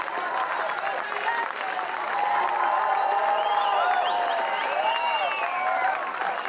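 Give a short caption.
Audience applauding steadily after a concert, with voices calling out over the clapping.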